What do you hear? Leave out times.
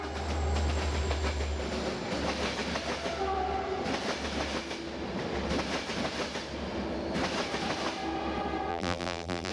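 Air horn of the GM-re-engined CFR diesel locomotive 65-1300-6 sounded in a long sequence of short toots and longer blasts, played like a tune.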